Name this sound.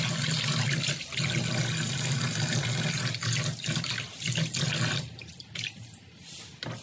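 sink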